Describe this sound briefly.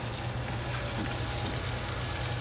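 Fishing boat's engine droning steadily under a constant hiss of wind and sea on deck, with a few faint knocks from sablefish traps being handled.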